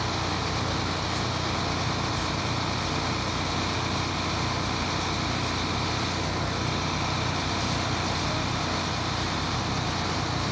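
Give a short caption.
Fire apparatus diesel engines running steadily and loud at high idle while pumping water to hose lines and an aerial master stream, over a constant hiss.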